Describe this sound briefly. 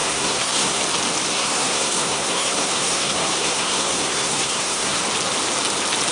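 Steady, even hiss of water over flooded ground, with faint scattered ticks.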